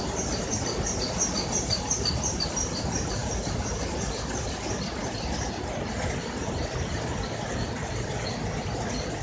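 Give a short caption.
Many rapier looms running together in a weaving shed, the nearest a Shiva DR II weaving linen. A loud, dense mechanical clatter with a fast, even beat of high-pitched metallic clacks from the looms' beating and rapier strokes.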